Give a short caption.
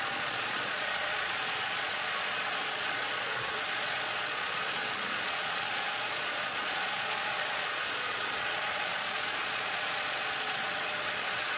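Belt-driven wood lathe running, with a hand gouge cutting into the spinning wooden blank: a steady motor hum and scraping of the chisel on the wood.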